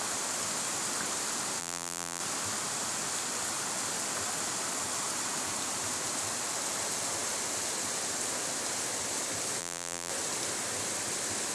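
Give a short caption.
Floodwater rushing down a street in heavy rain: a steady, loud rushing and splashing that does not let up.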